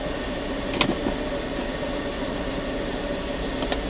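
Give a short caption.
Steady hum of a stationary car heard from inside the cabin: the idling engine and air-conditioning fan.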